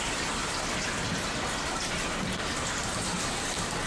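Steady background hiss, even and unchanging, with no distinct sounds in it.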